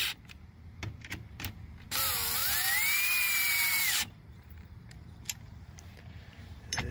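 Cordless drill with a socket bit driving the tow mirror's mounting fasteners: a short burst at the start, then about two seconds of the motor spinning up in a rising whine, holding steady and stopping abruptly. A few sharp clicks near the end.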